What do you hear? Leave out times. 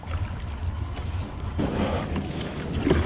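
A fishing kayak and its gear knocking and clunking as it is launched down a boat ramp and moved out onto the water, over a steady low rumble.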